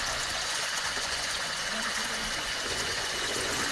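Water of a small spring waterfall running down a rock channel: a steady trickling rush.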